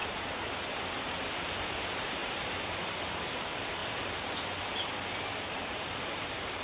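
A quick run of short, high wren chirps from about three and a half seconds in, loudest near the end of the run, over a steady hiss.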